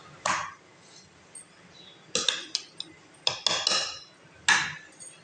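A steel slotted spoon knocking and scraping against a glass blender jar and steel bowls as churned butter is scooped out. The knocks come irregularly, about eight of them, some in quick pairs.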